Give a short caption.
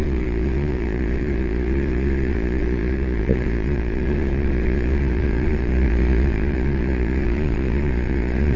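Steady low electrical hum of aquarium equipment, a filter or pump motor running, with a few faint ticks.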